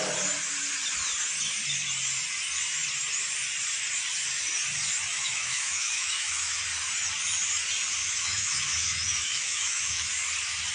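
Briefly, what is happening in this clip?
A large flock of birds calling together: a dense, continuous high-pitched chatter of many overlapping chirps.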